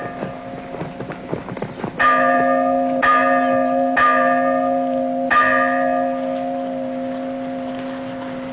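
Church bell tolled four times, the strokes about a second apart, each one ringing on and slowly dying away. Before the first loud stroke the bell is heard faintly under the clop of horses' hooves.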